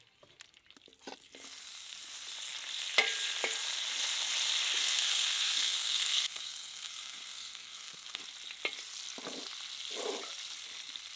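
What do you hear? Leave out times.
Chestnuts frying in oil in a shallow black metal pan over a wood fire, sizzling steadily while a metal slotted spatula scrapes and clinks against the pan.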